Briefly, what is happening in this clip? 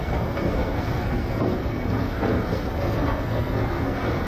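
Heritage train running along the branch line: a steady heavy running noise.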